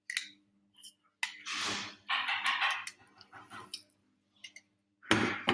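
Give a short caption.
Small nonstick frying pan knocking on the gas hob's grate and a silicone spatula scraping in it as a pancake is turned over: a string of short, irregular clatters and scrapes.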